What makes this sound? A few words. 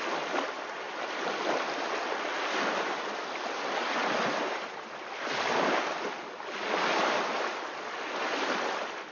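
ocean waves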